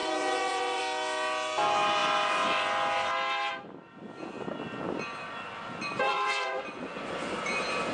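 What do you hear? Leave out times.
Diesel locomotive air horns sounding one after another, each a long chord of several notes held steady, changing abruptly several times as different passing trains follow each other. Wheels clatter over the rail joints in between.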